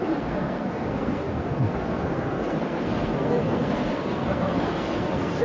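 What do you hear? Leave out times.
Steady rush of a fast, shallow river current.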